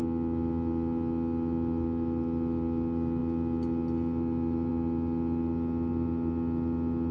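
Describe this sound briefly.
Cabin drone of a Boeing 737-800's CFM56-7B turbofan engines heard from inside the cabin: a steady hum of several held tones over a low noise.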